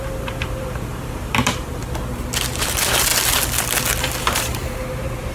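Plastic mechanical keyboard switches (Gateron Milky Yellows) being handled and pressed into a GK64X keyboard: a few light clicks, a loud double snap about one and a half seconds in as a switch seats, then a dense run of plastic clicking and clattering for about two seconds.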